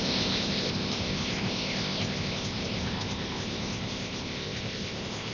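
Pressure washer spraying water against a car's underbody: a steady loud hiss with a faint low hum under it, easing slightly near the end.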